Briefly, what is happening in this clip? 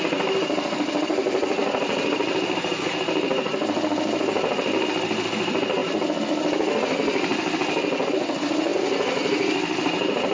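Cordless drill spinning a homemade drum sander, a rolling pin wrapped in 80-grit sandpaper, while it sands across a wooden board.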